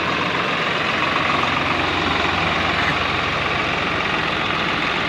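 Swaraj 744 XT tractor's three-cylinder diesel engine running steadily while the tractor pulls a fully loaded trolley. The load is heavy enough that the front wheels are lifted off the ground.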